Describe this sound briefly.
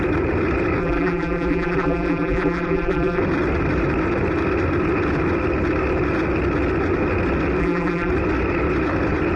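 Steady wind and road rumble from a road bike rolling at about 35 km/h in a group, picked up by a bike-mounted action camera's microphone, with an even hum and no breaks.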